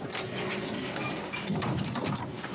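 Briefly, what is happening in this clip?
Irregular clicks and knocks of a door being opened and someone stepping in with a carrying case: latch, footsteps and bumps.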